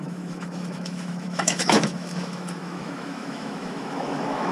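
A child's bicycle being set into a minivan's cargo area, with a short clatter of metal and plastic knocks about two seconds in, over a steady low hum.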